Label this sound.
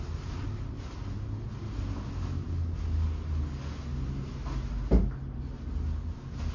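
rumble and bag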